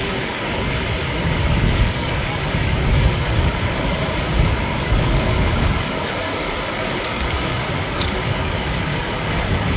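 Steady roar of Niagara's Horseshoe Falls, a constant rushing-water noise with a heavy low rumble that swells and dips.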